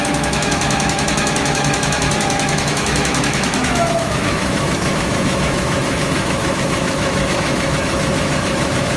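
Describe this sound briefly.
Automated book sewing machine running: a steady mechanical din with several whining motor tones and a fast fine ticking.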